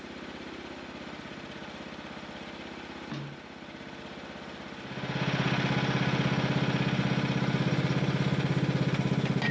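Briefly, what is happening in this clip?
Small gasoline engine of a Norwood LumberMate portable bandsaw sawmill running steadily.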